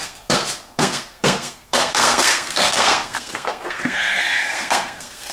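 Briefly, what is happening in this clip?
Cardboard shipping box being torn open and handled: a series of sharp rips, rustles and knocks as the flaps are pulled apart and the boxed blender inside is lifted out.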